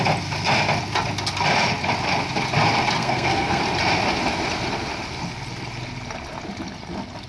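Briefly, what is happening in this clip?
Heavy diesel construction machinery running with a steady low engine hum.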